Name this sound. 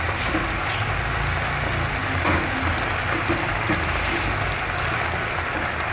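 frying pan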